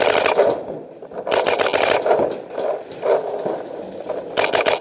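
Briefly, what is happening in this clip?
Paintball marker firing rapid streams of shots in repeated bursts.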